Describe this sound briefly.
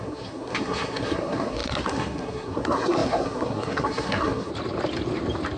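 Vehicle moving slowly along a rough dirt track: a steady low rumble with scattered knocks and rattles.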